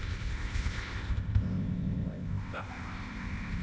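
KTM adventure motorcycle's engine idling steadily, a constant low note under the talk.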